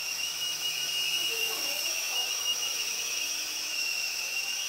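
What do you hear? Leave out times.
Sky Rover Vigilante micro RC helicopter in flight: its small electric motor and rotor give a steady high-pitched whine that wavers slightly.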